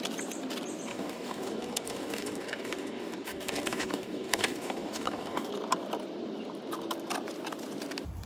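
Scattered short clicks and taps from plastic cable ties being fastened and handled on a wiring harness, over a steady low background noise.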